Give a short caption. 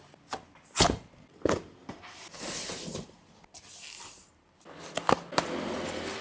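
Packaging handled during an unboxing: cardboard box flaps and styrofoam packing knocked and shifted.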